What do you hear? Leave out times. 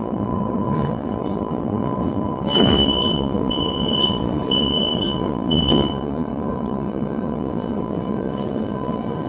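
Sliding doors of a Línea Sarmiento electric commuter train at a station stop: a run of four high warning beeps as the doors open, ending in a thud.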